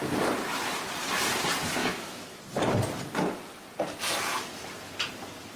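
Handling noises at an office desk as a wrapped present is picked up: a few soft knocks and taps, the sharpest about three seconds in, and a brief rustle of wrapping paper.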